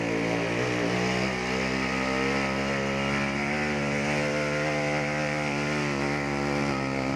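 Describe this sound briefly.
Small motorcycle engine running steadily at low road speed.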